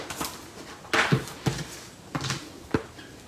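Light knocks and clicks of a clear acrylic stamp block and an ink pad being picked up and set down on a craft mat, about five short taps, the sharpest a little over half a second in.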